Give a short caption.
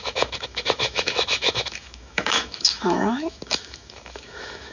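A scraper rubbing contact paper against a plastic ornament.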